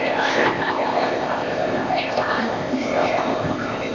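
Several people talking at once in a hall: overlapping chatter with no single clear voice.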